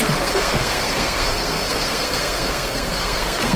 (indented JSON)
{
  "title": "near Pachia Ammos Beach, Samothraki, Griechenland - water cave",
  "date": "2019-06-30 12:00:00",
  "description": "inside a small cavity in the rocks, cliffs near pachia ammos beach samothraki",
  "latitude": "40.39",
  "longitude": "25.59",
  "altitude": "13",
  "timezone": "Europe/Athens"
}